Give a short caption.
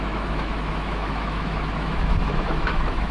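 Steady background hiss with a constant low electrical hum, and a few faint clicks scattered through it.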